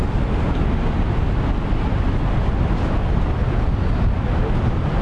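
Loud, steady rush of water from Niagara Falls and the churning river below it, mixed with wind buffeting the microphone.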